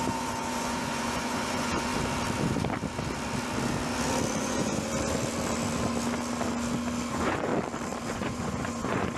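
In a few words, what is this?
tractor engine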